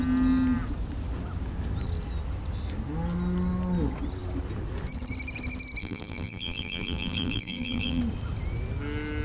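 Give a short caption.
Cattle mooing: several cows call one after another in long, low moos, some overlapping.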